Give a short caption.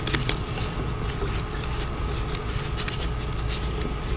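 Strips of watercolor paper rustling, rubbing and ticking as they are woven over and under the strips of another painting, in small scattered handling sounds.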